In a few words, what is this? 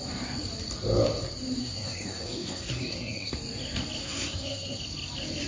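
insects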